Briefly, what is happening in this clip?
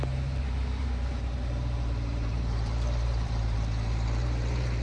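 Off-road 4x4's engine running under load, heard from inside the cab as it crawls along a rutted dirt track.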